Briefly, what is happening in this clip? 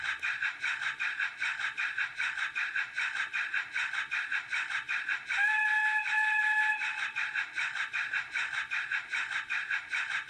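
Bachmann H2 Atlantic model locomotive's factory-fitted DCC sound decoder playing steady, evenly pulsing steam exhaust chuffs through its small onboard speaker, thin and without bass.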